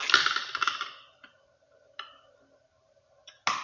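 Metal clicking of a 10 mm wrench tightening the bolt on an e-bike's front fender mount: a run of quick clicks and rattle lasting about a second, then a single click, then one sharper click near the end.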